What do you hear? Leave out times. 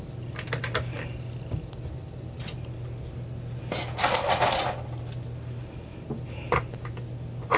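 Metal parts of a homemade mainspring winder being handled and taken apart on a tabletop: scattered clicks and clinks, with several short bursts of metal clattering and scraping. A steady low hum runs underneath.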